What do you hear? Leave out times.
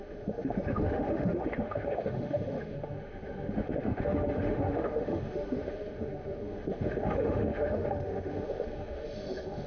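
Scuba divers breathing through regulators, heard underwater.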